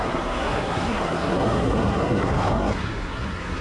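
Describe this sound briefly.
Wind buffeting the microphone over surf on a beach, with a few light clicks.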